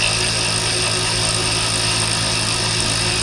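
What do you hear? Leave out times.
Cordless ratchet running steadily, spinning a 13 mm bumper mounting bolt out.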